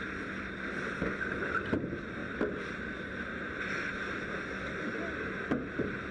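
Fire hose stream spraying onto a burning car's hood: a steady rush of water over a steady low hum, with a few sharp knocks.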